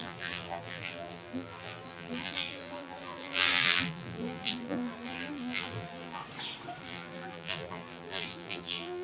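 Small birds chirping now and then in short, quick calls, over faint knocks and shuffles of household activity. A little under halfway through comes a brief rush of hissing noise, the loudest sound in the stretch.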